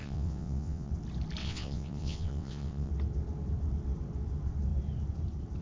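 Steady low rumble of a boat on open water, with a few brief splashing sounds in the first three seconds.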